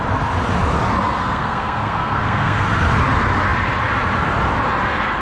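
Road traffic: cars on a multi-lane road approaching and passing. Their tyre and engine noise makes a steady rush that swells a little around the middle.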